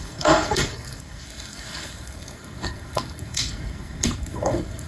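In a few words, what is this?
tongs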